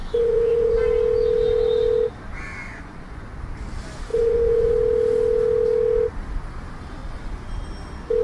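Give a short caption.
Outdoor background with short bird calls.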